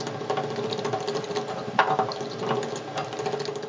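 Metal fork beating eggs into batter flour in a glass bowl: a quick, irregular run of clinks and taps against the glass, with a sharper clink about two seconds in.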